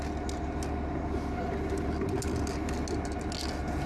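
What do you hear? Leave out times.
Aerosol spray-paint can hissing in short bursts, with a few light clicks, over a steady low machine hum.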